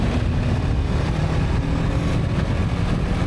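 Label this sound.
motorcycle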